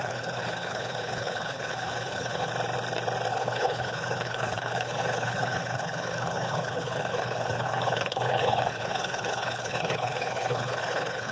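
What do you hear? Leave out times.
Scroll saw running steadily, its fine blade cutting a ring out of a glued-up poplar and walnut blank.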